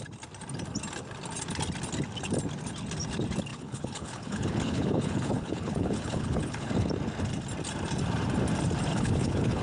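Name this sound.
go-kart wheels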